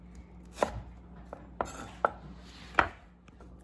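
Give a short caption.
Chef's knife slicing ginger, onion and garlic on a wooden cutting board.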